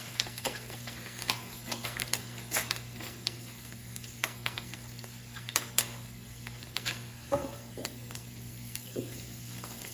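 Melted butter with sprigs of fresh rosemary and thyme sizzling gently in a cast-iron skillet on low gas, crackling with irregular small pops.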